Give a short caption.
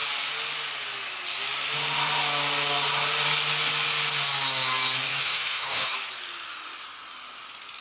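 A handheld electric power tool held against a steel ammo box, running in two long spells, its motor pitch sagging and rising as it is pressed and eased.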